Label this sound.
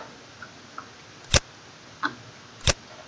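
keyboard and mouse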